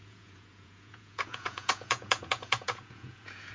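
A quick, uneven run of about ten small plastic clicks, from spring-loaded test-hook clips being snapped onto a resistor's leads, over a steady low hum.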